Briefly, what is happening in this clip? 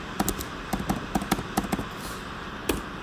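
Computer keyboard keys clicking as text is typed.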